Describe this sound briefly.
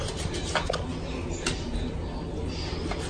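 Knife cutting a raw grouper fillet into small pieces on a paper plate: faint, scattered taps and scrapes.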